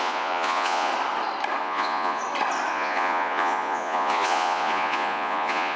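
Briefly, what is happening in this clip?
One-wall racquetball rally: repeated sharp smacks as the ball is struck by racquets and hits the wall, over a steady background hiss.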